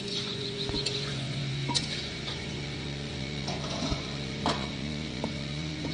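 Fish frying in oil in a steel kadai, with a few scattered clicks and scrapes of a metal spatula against the pan, over a steady low hum.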